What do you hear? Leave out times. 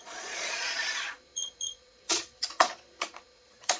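Yonex Aerobite Boost badminton string being drawn through the string bed of a racket on a stringing machine.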